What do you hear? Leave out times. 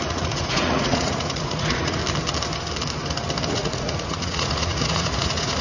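CO2 MIG welding arc running steadily on a vertical-up (3G) weld, laying the third pass, with a continuous crackling hiss.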